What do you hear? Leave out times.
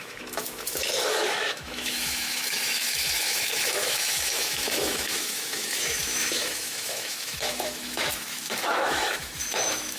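A spoon stirring and scraping through a thick, creamy pasta sauce in a skillet, in a series of strokes.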